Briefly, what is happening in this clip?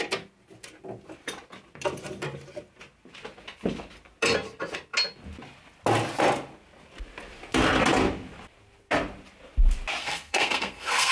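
Handling noises of welding cables and their plugs on an inverter welder sitting on a steel welding cart: scattered clicks, knocks and rubbing as the leads are plugged into the front sockets and coiled.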